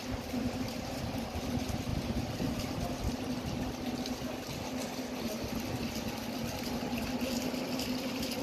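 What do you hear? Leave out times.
A motor running steadily with a constant hum, over the hiss of rain and water on a flooded street.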